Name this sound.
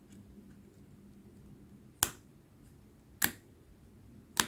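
remote control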